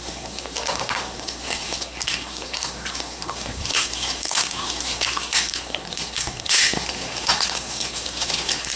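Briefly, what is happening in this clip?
Close-miked eating of stir-fried crab: scattered sharp cracks and crunches of shell, tearing, chewing and sucking of the meat.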